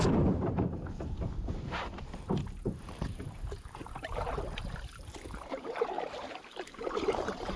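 Kayak paddling: the double-bladed paddle dipping and pulling through lake water, with splashing along the plastic hull about every second or so and a few small knocks. Loudest at the very start.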